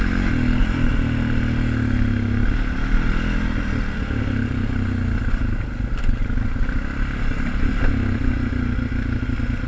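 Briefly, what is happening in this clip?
A 2002 Honda Foreman 450 ATV's single-cylinder four-stroke engine runs as the quad is ridden along a snowy trail.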